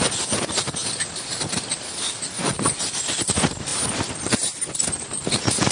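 Ultrasonic dental scaler working on a small dog's teeth: the tip clicks and scrapes irregularly against the teeth as it breaks off tartar, over a steady faint high-pitched whine.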